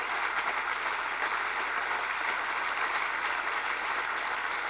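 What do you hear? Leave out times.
Audience giving a standing ovation: sustained, steady applause from a large crowd in a hall.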